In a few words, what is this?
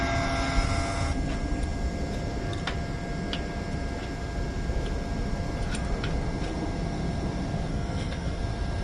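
machine hum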